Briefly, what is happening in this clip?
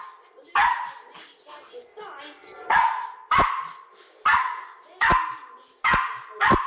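Small terrier barking repeatedly in sharp, high single barks, about ten in all.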